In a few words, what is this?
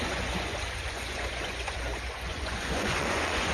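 sea waves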